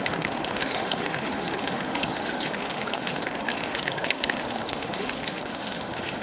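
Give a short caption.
Seawater streaming and trickling over seaweed-covered rocks, dense with small splashes and crackles.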